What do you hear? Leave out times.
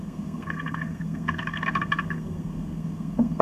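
Thin wooden panels of a Japanese yosegi puzzle box clicking and clattering against each other as they are handled, in two bursts of rapid small clicks.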